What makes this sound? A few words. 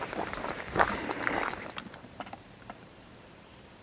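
footsteps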